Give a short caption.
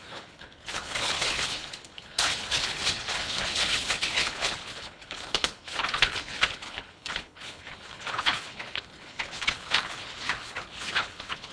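Rustling, crinkling and small clatters of someone rummaging through things by hand while searching.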